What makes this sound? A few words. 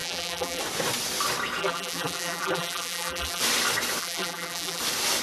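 scrubbing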